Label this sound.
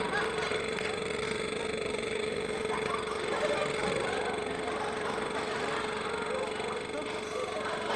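burp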